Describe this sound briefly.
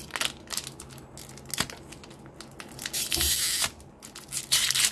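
A 2020 Select AFL Footy Stars foil trading-card pack being torn open by hand: crackling rips.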